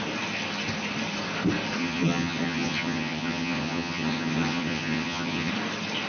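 Large dog digging and pawing at blankets on its floor bed, the bedding rustling over a steady hiss, with two low thumps about half a second apart a little over a second in.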